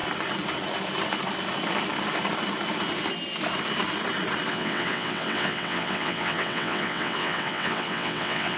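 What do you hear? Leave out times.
Cordless drill spinning the burr of a Hario hand coffee mill, grinding coffee beans with a steady whir and a constant high whine.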